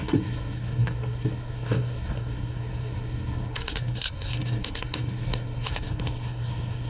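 Irregular short, sharp clicks and ticks over a steady low hum, a few scattered at first, then a quick cluster of them about three and a half seconds in that lasts a couple of seconds.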